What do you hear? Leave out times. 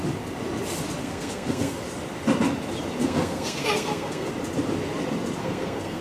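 JR Yumesaki Line electric commuter train running at speed between stations, heard from inside the train: a steady running rumble with a few sharp knocks as the wheels pass over the track.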